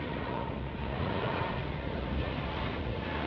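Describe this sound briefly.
Jet engines of an American Airlines Boeing 787 climbing out after takeoff.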